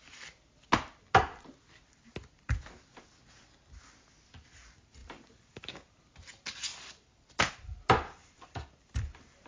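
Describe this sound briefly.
Rolling pin working a sheet of air-dry foam clay on a cutting mat.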